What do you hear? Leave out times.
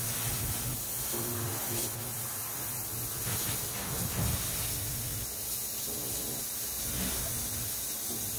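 Pressure washer spraying water in a steady hiss, with the drone of its engine running underneath.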